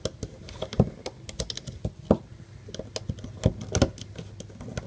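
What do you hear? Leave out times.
Irregular small clicks and ticks of rubber loom bands being lifted off the plastic pegs of a Rainbow Loom with a crochet hook, as the finished figure is taken off the loom.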